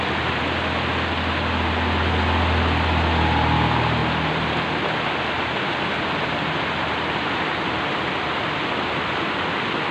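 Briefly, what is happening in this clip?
Heavy rain pouring steadily onto potted plants and wet ground.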